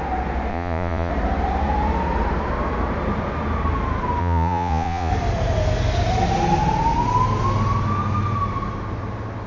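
A siren wailing slowly, its pitch rising and falling about every five seconds, over a low rumble of traffic.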